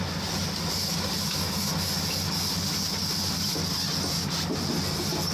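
Sportfishing boat's engines running steadily, a low drone under an even hiss of wind and water, with a couple of light knocks near the end.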